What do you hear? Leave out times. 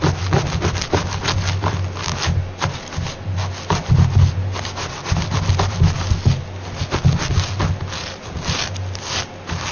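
Long acrylic nails scratching and rubbing quickly through the hair of a mannequin head, close to the microphone. The strokes are fast and irregular, with soft low bumps as the hands press on the head.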